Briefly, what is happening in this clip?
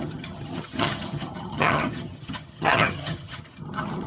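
A pair of American Staffordshire bully puppies play-fighting and tugging at a cloth, growling and giving short yappy barks over and over, with newspaper bedding rustling under their paws.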